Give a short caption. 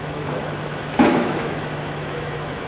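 Low, steady hum of car-park ventilation fans.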